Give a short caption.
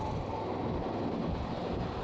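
Wind buffeting the microphone of a camera carried on a moving bicycle.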